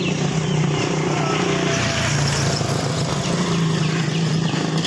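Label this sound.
motorcycle rickshaw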